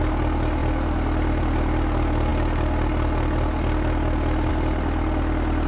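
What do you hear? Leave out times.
Volvo BM 6300's diesel engine running steadily at a constant speed.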